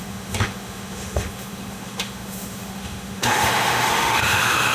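A few soft knocks, then about three and a half seconds in the motor of a KitchenAid tilt-head stand mixer switches on with a steady whirring whine, stepping up in pitch about a second later as the speed is turned up.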